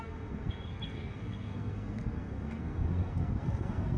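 Steady rumble of city street traffic, a little louder near the end, with a short high-pitched tone about a second in.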